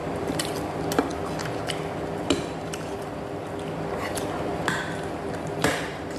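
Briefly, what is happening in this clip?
A person eating noodle soup.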